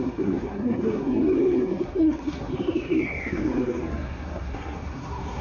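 Domestic pigeons cooing close by, several low warbling coos one after another, loudest in the first half.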